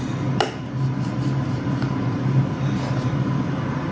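Steady hum of a Sur La Table air fryer's fan running while it preheats, with one sharp click about half a second in as a plastic burger press is pushed down.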